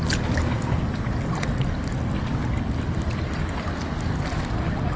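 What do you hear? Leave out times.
Sea water sloshing and splashing close to the microphone, with wind noise and a low steady hum underneath.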